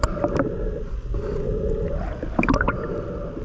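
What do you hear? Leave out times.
Muffled underwater sound through a camera's waterproof housing: a steady low water wash with many scattered short clicks and knocks.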